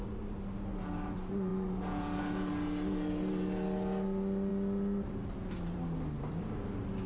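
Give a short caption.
In-car sound of a Spec3 BMW E36 race car's straight-six engine running hard under racing, its pitch climbing through each gear and stepping down at every shift.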